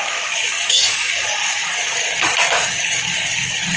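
Mutton pieces sizzling faintly in an open pressure cooker, a steady soft hiss, with one sharp scrape about a second in and a couple of light clicks about two and a half seconds in.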